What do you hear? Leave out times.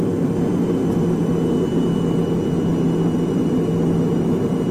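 MD-83's rear-mounted Pratt & Whitney JT8D turbofan running at approach power, heard from inside the cabin beside the engine: a steady hum with a thin high whine that drifts slightly in pitch.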